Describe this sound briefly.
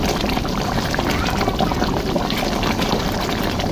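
Chicken curry gravy boiling in a cooking pot, bubbling and popping steadily.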